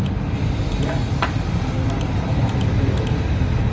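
A computer mouse clicking a few times over a steady low hum.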